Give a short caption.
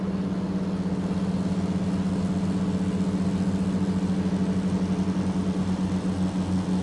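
Diesel engine of heavy construction machinery running steadily with a low hum.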